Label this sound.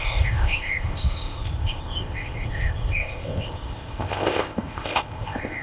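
birds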